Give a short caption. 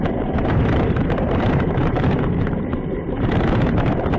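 Mountain bike ridden over a dirt and gravel road, heard from a camera mounted by the knobby front tyre: a steady rolling rumble with many small clicks and knocks from the gravel and the rattling bike, and wind on the microphone.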